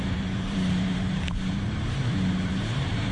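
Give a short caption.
A 2018 Sea-Doo RXT-X 300's supercharged three-cylinder engine, fitted with a Riva Racing free-flow exhaust, running under way at speed. The engine note dips and rises several times as the throttle and load change. A steady rush of wind and water runs under it.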